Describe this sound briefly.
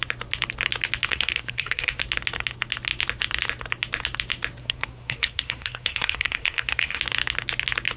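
Continuous typing on a gasket-mounted Jelly Epoch mechanical keyboard with a polycarbonate plate, lubed Durock POM switches and GMK keycaps: a poppy, muted clacking of keystrokes.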